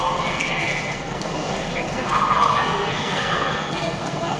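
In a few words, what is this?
crowd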